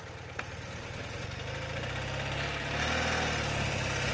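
A 30-year-old BMW motorcycle's engine running low and steady, then picking up and growing louder as the bike pulls away.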